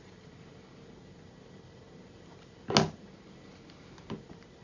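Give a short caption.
Cardstock die cuts being handled and pressed onto a scrapbook page: faint paper rubbing and a few light taps.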